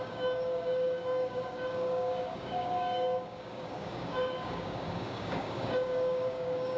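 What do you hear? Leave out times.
Makino 5-axis CNC machining center cutting metal under flood coolant. A steady, high-pitched cutting tone with overtones breaks off and returns, shifting pitch now and then as the tool engages, over a constant hiss of coolant spray.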